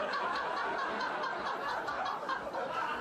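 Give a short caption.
Loud, continuous laughter that starts suddenly.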